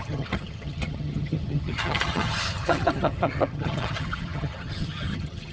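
Wind buffeting the microphone over lake water splashing, with a few short vocal sounds about two and a half seconds in.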